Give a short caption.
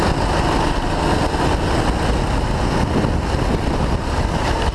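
Go-kart engine running at speed through a lap, heard from the driver's seat, its pitch slowly rising and falling as the kart accelerates and slows for corners over a heavy low rumble.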